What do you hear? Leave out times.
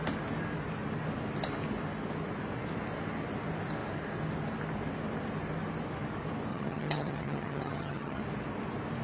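Chow chow broth, thickened with cornflour, simmering in a wok.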